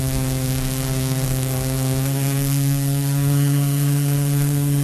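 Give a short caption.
A multirotor drone's electric motors and propellers, heard through the mic on its own camera: a loud, steady, pitched buzz.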